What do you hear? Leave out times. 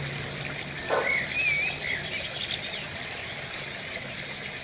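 Trickling, running water with scattered bird chirps.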